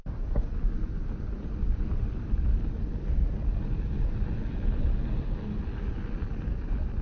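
Steady low rumble of wind on the microphone, with tyre noise from a bicycle rolling along a snow-packed road while riding.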